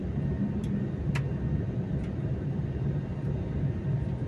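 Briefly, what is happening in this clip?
Airliner cabin noise in the climb: the steady drone of the engines and airflow heard from inside the passenger cabin, deep and even.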